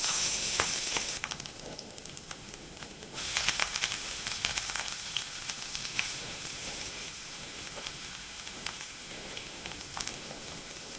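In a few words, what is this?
frying pan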